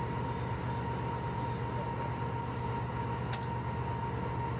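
Running noise inside a moving diesel locomotive's cab: a steady low engine drone and wheels on rail, with a constant high-pitched whine over it. A single sharp click comes about three and a half seconds in.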